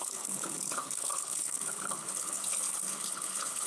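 Water running steadily from a tap, a constant hiss of flowing water.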